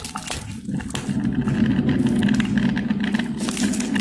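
Foil sachet crinkling and crackling in the hand in irregular clicks, over the steady hum of a small electric water heater heating water toward the boil.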